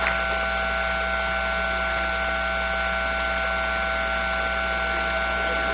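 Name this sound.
electrical hum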